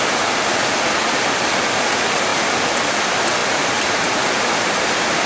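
Heavy rain falling steadily: a dense, even hiss of rain pouring down on palm fronds and trees.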